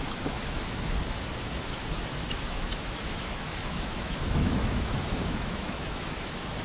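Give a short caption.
Steady rain with rolling rumbles of thunder.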